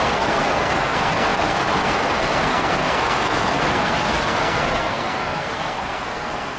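Steady rush of flowing creek water, an even hiss with no distinct events, fading out over the last couple of seconds.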